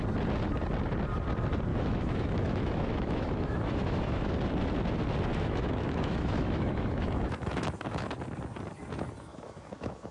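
Wind buffeting the microphone over the noise of a motorboat running fast across choppy water. About seven seconds in it drops abruptly to quieter wind and water sounds.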